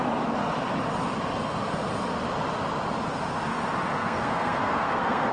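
Union Pacific freight train approaching slowly, its lead diesel locomotives running with a steady rumble over the rolling of the wheels on the rails, growing a little louder near the end.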